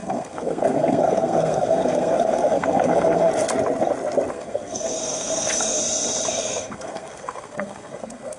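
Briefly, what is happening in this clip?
Scuba diver's regulator breathing recorded underwater: a bubbling rush on each exhale alternates with a shorter, higher hiss on each inhale.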